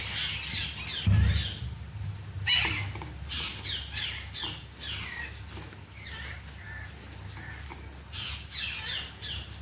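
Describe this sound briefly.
Small birds chirping over and over in the background, with soft knocks and rubbing from hands kneading dough on a wooden plate.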